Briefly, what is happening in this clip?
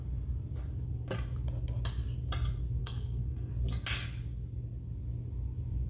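Thin whiteboard tape being handled and pressed onto a slab of polymer clay on a hard worktop: scattered small clicks and taps.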